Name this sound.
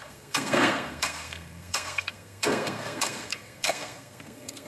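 hammer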